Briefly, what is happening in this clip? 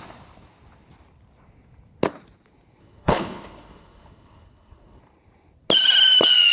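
A consumer fireworks cake firing shot after shot.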